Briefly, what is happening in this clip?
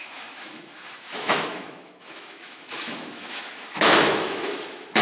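A wall being broken open.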